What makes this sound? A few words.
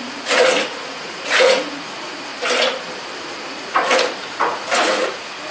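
hand milking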